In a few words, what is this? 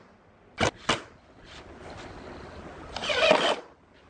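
nail gun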